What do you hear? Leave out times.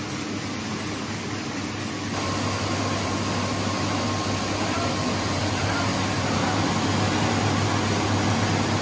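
Rice-hulling line running: a Neo Rice Master rice husker with its grain elevators and bag-filling stand, making a steady mechanical noise with a low hum.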